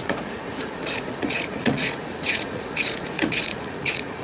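Socket ratchet clicking in short back-and-forth strokes, about two a second, as it loosens the 8mm clamp bolt of a car battery terminal, with a sharper click just under two seconds in.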